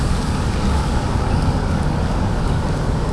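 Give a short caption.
Diesel road-building machinery running at a street repair site, including a Vögele Super 1300-2 asphalt paver. A low engine rumble carries throughout.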